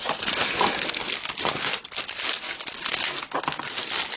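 Plastic shrink-wrap on a Blu-ray case crinkling and crackling irregularly as fingers pick and pull at it to get it off.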